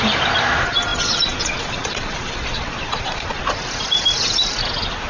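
Small birds chirping briefly twice over quiet outdoor ambience. A single sharp click a little over one and a half seconds in and a few faint ticks come from plants and plastic nursery pots being handled.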